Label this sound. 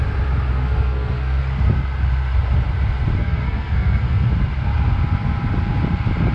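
engine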